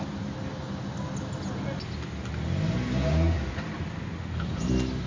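BMW M3 E92's 4.0-litre V8 on an Akrapovic exhaust, idling and then revved: one slower rev climbs and falls away about two to four seconds in, and a short throttle blip follows near the end.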